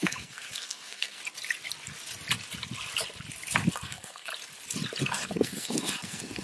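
Raw chicken pieces being mixed by a gloved hand with curd, ginger-garlic paste and spice powders in a large metal pot: irregular wet squelches and slaps as the marinade is worked in.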